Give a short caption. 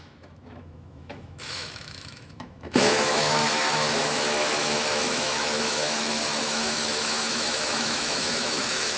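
Cordless power tool running at a steady speed in three stretches, backing out fasteners at the bottom of a car's front fender.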